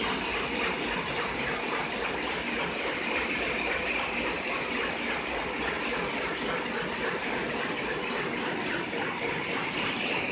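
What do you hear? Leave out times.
Multi-unit sheet-fed offset printing press running: a steady, unbroken rushing machine noise.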